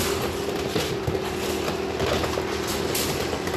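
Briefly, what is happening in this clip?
Scuffling, clicks and knocks of husky puppies moving about in a wire crate, with a faint steady hum behind.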